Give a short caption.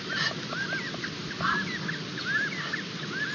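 A flock of birds calling.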